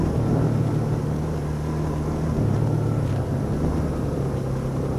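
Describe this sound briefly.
Yamaha YBR250's single-cylinder four-stroke engine running steadily while the motorcycle rides along, its pitch shifting slightly a couple of times.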